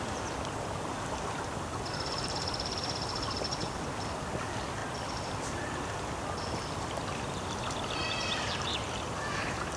Ilciukai, Lithuania, at river
rivershore soundscape. windy day.
Utenos rajono savivaldybė, Utenos apskritis, Lietuva, 5 April 2020